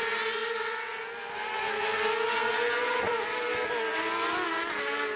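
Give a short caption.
Superbike racing engines at high revs, many at once, their pitch rising and falling with throttle and gear changes as the field races through the corners.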